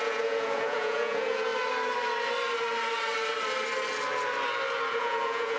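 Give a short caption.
600cc supersport racing motorcycles running at high revs, several engines together, their pitch rising as they accelerate and dipping at each gear change.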